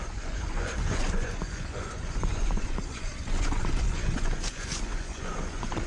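Downhill mountain bike clattering over a dirt trail, with many irregular knocks and clicks and wind buffeting the microphone. The bike sounds terrible, which the rider blames on a failing hub.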